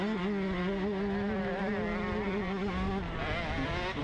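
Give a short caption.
TM125 two-stroke single-cylinder motocross engine racing flat out, heard from on board.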